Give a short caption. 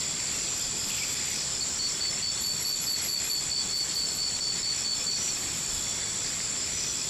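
Outdoor summer insect chorus.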